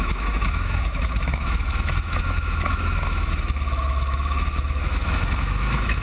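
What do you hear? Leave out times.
Onboard sound of a Moto3 racing motorcycle riding at low speed: a steady low rumble of engine and wind on the camera's microphone, with a few short rises in engine pitch.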